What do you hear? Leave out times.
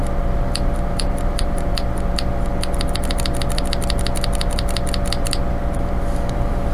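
A mechanical keyswitch fitted with a YMDK PBT keycap, pressed rapidly by hand again and again. It makes fast runs of sharp plastic clicks with a few brief pauses.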